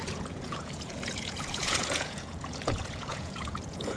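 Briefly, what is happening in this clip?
Water sloshing and splashing against a plastic kayak, with a few heavy bumps and knocks as a muck-covered safe is shifted about on board.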